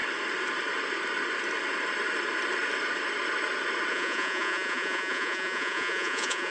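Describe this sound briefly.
Light hammer blows on rebar tongs resting on a steel-plate anvil, over a steady hiss.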